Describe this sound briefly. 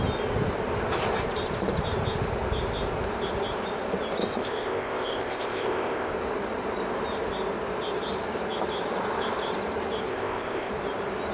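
A honeybee colony buzzing over an open hive: a steady hum. Scattered short clicks and knocks as frames and a tool are handled on the wooden box.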